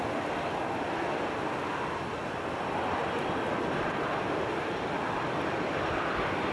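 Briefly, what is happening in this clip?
Continuous jet airliner engine noise, first from a Delta Airbus A321 moving along the airfield.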